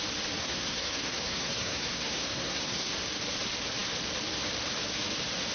Sound effects > Natural elements and explosions
250629 Albi pontvieux waterfall - MKE600
Subject : Water output falling into the river. Next to the "Pont vieux". Date YMD : 2025 June 29 Sunday Morning (07h30-08h30) Location : Albi 81000 Tarn Occitanie France. Sennheiser MKE600 with stock windcover P48, no filter. Weather : Sunny no wind/cloud. Processing : Trimmed in Audacity. Notes : There’s “Pause Guitare” being installed. So you may hear construction work in the background. Tips : With the handheld nature of it all. You may want to add a HPF even if only 30-40hz.
2025, 81000, Albi, City, Early-morning, falling, France, Hypercardioid, June, man-made, MKE600, Morning, Occitanie, Outdoor, Shotgun-mic, Sunday, Tarn, urbain, water, water-fall